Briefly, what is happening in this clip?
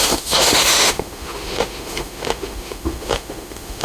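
A man chewing a mouthful of beef tacos, heard close on a clip-on microphone: irregular wet mouth clicks and smacks.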